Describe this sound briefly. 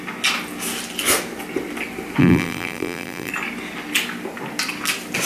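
Metal fork and spoon clinking and scraping against a white ceramic plate and a glass soup bowl in scattered taps.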